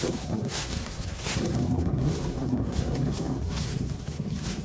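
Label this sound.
wind noise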